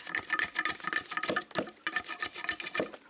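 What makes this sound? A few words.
knife on bamboo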